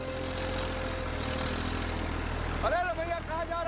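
Tractor diesel engine running steadily, with a voice calling out loudly twice near the end.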